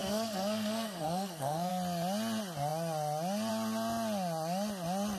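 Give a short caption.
Stihl MS500i two-stroke chainsaw cutting through a large ash log at full throttle, its engine pitch dipping and recovering again and again as the chain loads up in the cut.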